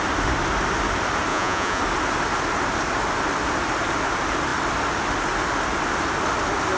Soundscapes > Nature
Nói Chuyện Và Mưa - Rain And Talk
Rain, talk, and motorcycle sound. Record use iPhone 7 Plus smart phone. 2025.09.13 15:53
nature, rain, weather, talk